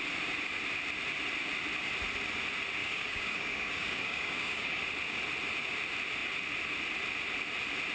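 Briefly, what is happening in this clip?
Steady wind rush over the outside-mounted camera of a sailplane under aerotow.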